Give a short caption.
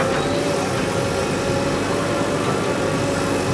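Diesel engines of a JCB 3DX backhoe loader working its backhoe arm and a tractor idling beside it, running steadily with a constant whine. A few sharp knocks come through.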